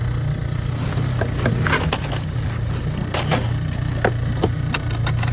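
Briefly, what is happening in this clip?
A small boat's outboard motor running steadily at slow trawling speed as a low, even hum. Scattered sharp ticks and knocks come through it.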